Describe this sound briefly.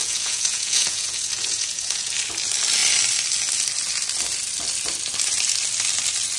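Corn-on-the-cob wedges frying in oil in a nonstick pan: a steady sizzle with scattered sharp pops as the kernels burst in the heat.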